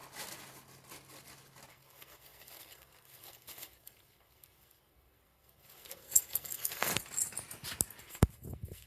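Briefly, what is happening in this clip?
Dachshund tugging and digging at a bag-wrapped parcel on soil: several bursts of crinkling and scratching with quiet pauses between.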